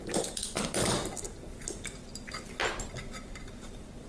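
Metallic clicks and clinks of a hand tool working a small screw loose from the tail-tidy bracket: a quick cluster of sharp clicks in the first second or so, one more near three seconds, then a few faint ticks.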